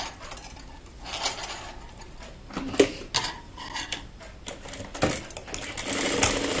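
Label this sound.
sewing machine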